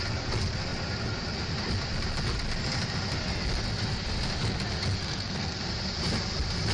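Amusement-park ride in motion: a loud, steady rumble and rush that runs without a break.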